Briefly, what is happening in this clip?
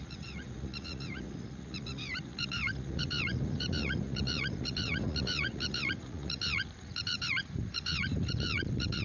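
Red-wattled lapwing calling.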